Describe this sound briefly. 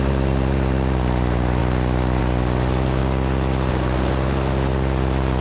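Powered paraglider (paramotor) engine and propeller running steadily in flight.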